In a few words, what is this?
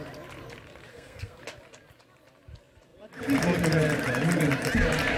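crowd murmur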